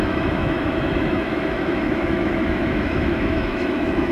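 Airbus A340-600's four Rolls-Royce Trent 500 turbofan engines running at low taxi power: a steady rumble with a faint, even whine over it.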